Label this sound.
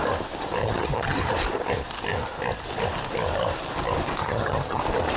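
hog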